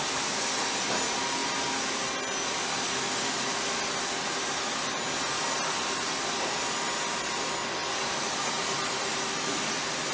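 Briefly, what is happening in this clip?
Steady hum and hiss of machine-shop machinery running.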